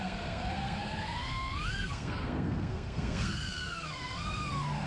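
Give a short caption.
Subaru rally car's flat-four boxer engine driven hard, its revs climbing and dropping again and again.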